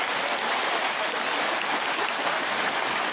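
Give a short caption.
Steady, dense splashing of a pack of swimmers churning the water with front crawl.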